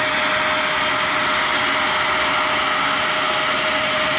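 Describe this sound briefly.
Bombardier CRJ-900's two GE CF34 turbofan engines running with a steady whine over a rushing noise as the jet taxis on the runway.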